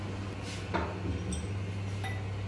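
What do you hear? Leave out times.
Steady low electric hum of workshop machinery.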